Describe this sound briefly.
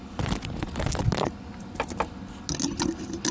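Hand work on an opened battery charger: small metal parts, wires and tools clicking and rattling against the steel case.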